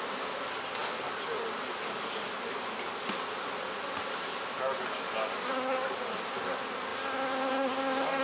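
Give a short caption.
Honeybees buzzing around the hives in a steady hum, with a few sharp knocks.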